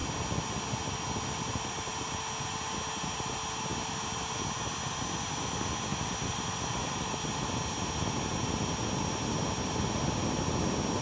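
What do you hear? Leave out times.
A CNC spindle motor running steadily with a high whine while a small two-flute upcut end mill takes a shallow cut in steel plate.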